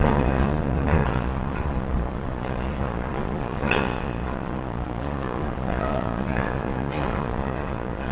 Sèvres, France - Barge pontoon
A pontoon makes big noises with the waves on the Seine river.